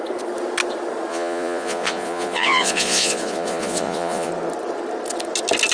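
Metal hardware clinking a few times, then a ratchet wrench clicking rapidly near the end as the winch plate bolts are run in, over a steady low hum.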